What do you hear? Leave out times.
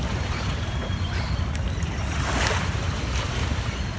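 Small lake waves lapping and washing over shoreline rocks: a steady wash of water.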